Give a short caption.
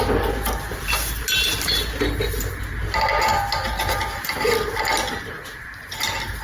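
Steel parts of a bearing separator puller kit clinking, tapping and rattling as the threaded extension rods are screwed in by hand and the puller's cross bar is fitted. The small metallic knocks come irregularly throughout.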